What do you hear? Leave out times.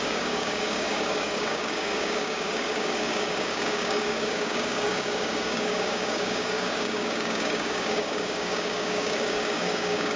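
Husqvarna 150BT leaf blower's two-stroke engine, freshly rebuilt with a new piston and cylinder, running at idle while its generic aftermarket carburettor is adjusted with a screwdriver.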